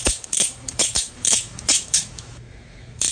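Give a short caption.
Handcuffs ratcheting, the cuff arm clicking through the locking teeth.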